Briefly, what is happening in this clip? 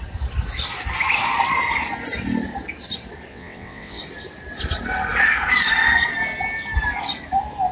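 Morning birdsong.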